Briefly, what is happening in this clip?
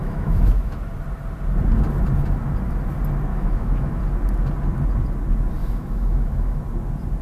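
Road noise from inside a moving car.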